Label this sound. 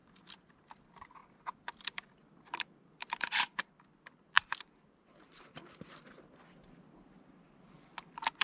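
shotgun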